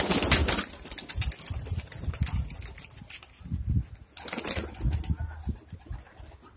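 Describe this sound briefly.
Domestic pigeons cooing and flapping their wings.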